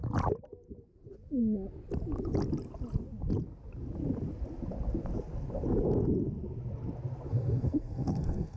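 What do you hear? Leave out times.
Sea water splashing and sloshing right at the camera at the surface.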